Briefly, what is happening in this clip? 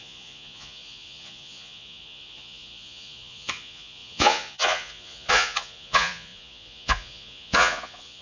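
Irregular sharp knocks and cracks, a couple of dozen of them at uneven intervals, over a steady high-pitched drone of rainforest insects.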